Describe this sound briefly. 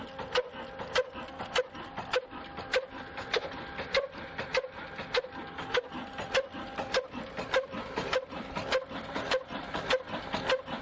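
Old horizontal black oil (heavy-oil diesel) stationary engine running steadily, a slow, even beat of sharp knocks from each firing stroke over a constant mechanical hum.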